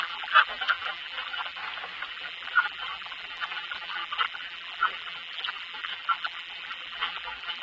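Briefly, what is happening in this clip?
Small birds pecking and shuffling through seed on a wooden platform feeder: faint, irregular taps and scratches, coming in small flurries.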